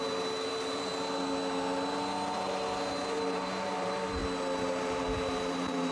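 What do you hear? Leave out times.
Dirt Devil Endura Max upright vacuum cleaner running on carpet with its brushroll agitating. The motor's hum dips and rises slightly in pitch as the vacuum is pushed over the carpet, over a thin, steady high whine.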